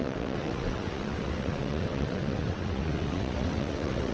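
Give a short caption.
Steady rushing of a high, fast-flowing creek running over rocks and boulders in white-water rapids.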